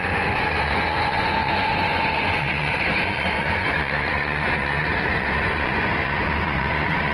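Model freight train rolling past on layout track: a steady whirr and clicking of wheels and running gear on the rails, with a faint steady whine.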